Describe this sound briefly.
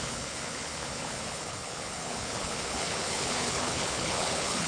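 Draganflyer X6 hexacopter's electric rotors whirring steadily in flight, growing gradually louder as it comes close.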